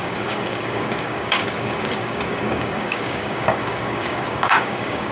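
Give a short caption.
A few sharp clicks and light taps of small craft scissors and cut paper being handled on a table.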